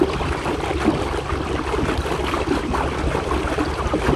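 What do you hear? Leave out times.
Water lapping and splashing against the hull of a slowly moving electric boat on choppy water. It makes a steady wash with a low rumble underneath.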